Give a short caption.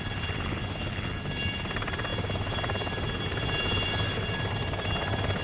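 Alouette III helicopter hovering low: its turboshaft gives a steady high-pitched turbine whine made of several constant tones, over a continuous low rotor beat.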